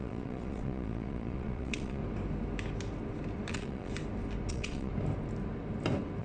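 Soft handling sounds of hands folding thin pastry sheets into briouat triangles and touching the plastic wrapper of the pastry pack: scattered small clicks and crackles over a steady low room hum.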